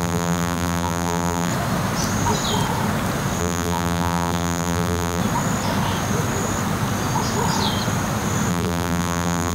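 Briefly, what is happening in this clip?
Outdoor nature ambience: insects trilling steadily at a high pitch, with a short falling bird chirp now and then.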